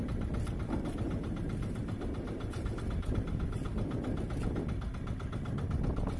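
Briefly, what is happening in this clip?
Engine of a wooden outrigger fishing boat running steadily while under way.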